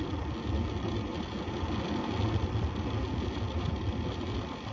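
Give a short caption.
Wind rushing over the microphone of a camera riding along with a road bicycle: an uneven low rumble that swells and dips, with road and tyre noise.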